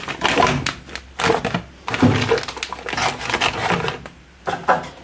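Clear plastic accessory bags crinkling and rustling as they are pushed back into a cardboard box, with a few soft knocks of the packing, in irregular handling noises with short pauses.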